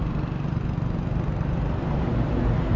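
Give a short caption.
Road traffic running past.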